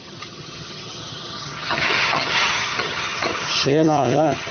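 Beef and broccoli sizzling in a hot pan as they are stir-fried, with a utensil clicking and scraping against the pan; the sizzle swells about one and a half seconds in. A short wavering vocal sound comes twice in the second half.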